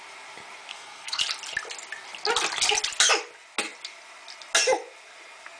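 Water splashing in a small plastic baby bath tub as a baby moves its hands, in a run of short splashes in the middle and one more sharp splash near the end.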